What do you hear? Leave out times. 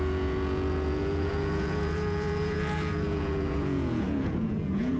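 Burnout car's engine revved in a series of quick blips.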